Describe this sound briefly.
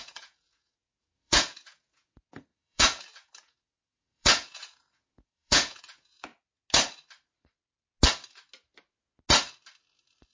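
Silver Magnum Research Baby Desert Eagle CO2 pistol, a non-blowback model, firing 4.5 mm steel BBs: thirteen sharp shots.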